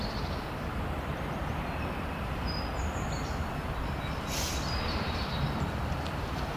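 Outdoor street ambience: a steady low rumble of distant traffic, with small birds chirping now and then and a brief hiss about halfway through.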